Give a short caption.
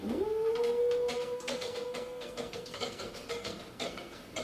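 Hand-held can opener cutting around the lid of a can of sweetened condensed milk, a run of short clicks as the cutting wheel is turned.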